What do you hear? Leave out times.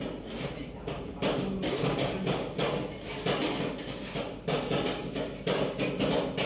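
Two metal spatulas chopping and mashing ice cream mix on the frozen metal plate of a rolled-ice-cream cold pan.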